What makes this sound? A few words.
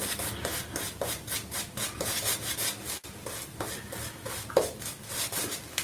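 wet shaving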